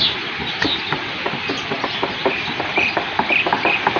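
A run of irregular sharp clicks and snaps close by as an Asian elephant walks past, coming faster and louder in the second half. A few short bird chirps sound in the background.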